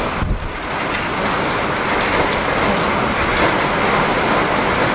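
Hurricane wind blowing steadily, with a hard gust buffeting the microphone about half a second in.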